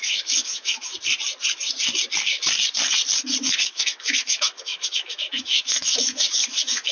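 Strip of wet sandpaper rubbed rapidly back and forth along a steel kitchen knife blade to sharpen its edge: quick scraping strokes, about six a second, that stop suddenly near the end.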